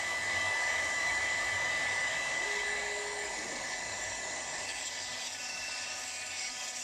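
CNC router spindle running at high speed, a steady high-pitched whine as its small bit routes into a wooden sign board. The sound cuts off suddenly near the end.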